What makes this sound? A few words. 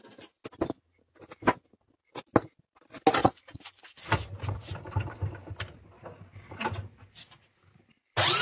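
belt sander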